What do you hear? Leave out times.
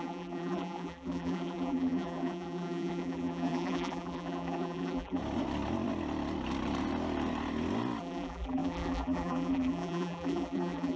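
Enduro dirt bike engine revving hard and unevenly on a steep rocky climb. The throttle is opened and chopped again and again, so the engine note keeps rising and falling, with several brief drops.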